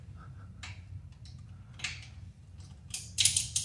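Metal hand tools clicking as a socket, short extension and 10 mm hex bit are worked on a transmission fill plug: a few faint clicks, then a quick run of sharper clicks near the end.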